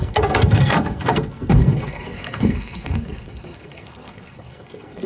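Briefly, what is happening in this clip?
A run of knocks and rubbing from the camera being handled in a small boat.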